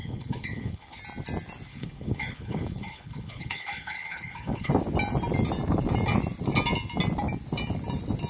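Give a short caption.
Bells (cencerros) on grazing sheep clinking irregularly as the animals move about.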